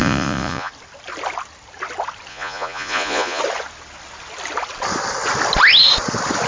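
Light water and handling noise from shallow water, after a low rumble with a held tone cuts off about a second in. About six seconds in a quick rising whistle-like tone sounds over a thump, over a steady hiss.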